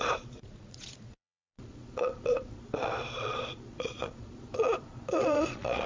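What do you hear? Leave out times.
A person groaning, gasping and moaning in short bursts, as if in pain.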